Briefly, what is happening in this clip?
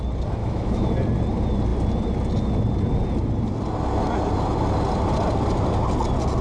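Cessna 172's piston engine and propeller running with a steady loud drone, heard from inside the cabin.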